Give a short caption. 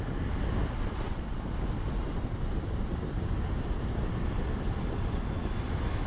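Ducati Multistrada V4S motorcycle riding at road speed: steady heavy wind rush on the microphone over the engine running.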